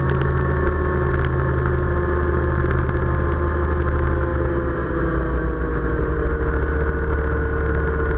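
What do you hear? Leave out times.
Off-road vehicle engine running steadily at cruising speed on a paved road, its pitch easing down and back up a little as speed changes.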